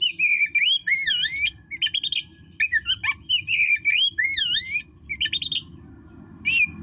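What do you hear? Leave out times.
Oriental magpie-robin singing in loud bursts of rapid, up-and-down whistled phrases, broken by short pauses.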